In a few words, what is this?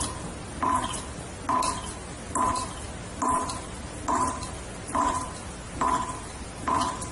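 drip sound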